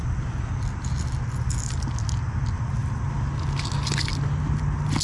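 Several short bursts of rattling and clicking from a lipless crankbait and its treble hooks as they are worked free of a small largemouth bass's mouth by hand. A steady low rumble runs underneath.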